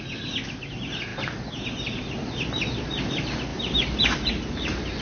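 Domestic chicks peeping: a steady run of short, high-pitched, falling peeps that come thicker after a couple of seconds.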